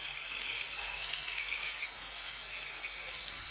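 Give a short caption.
Shrill insect chorus, a steady high-pitched ringing.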